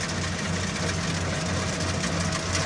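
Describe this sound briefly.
Tracked rice combine harvester running steadily under load while harvesting.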